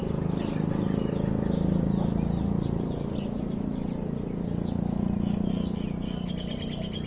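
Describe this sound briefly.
Common myna nestlings begging in the nest: short, high, mostly falling chirps repeated irregularly.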